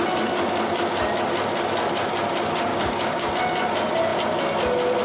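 Bakso (meatball) forming machine running, its mechanism making a fast, even rhythmic clatter.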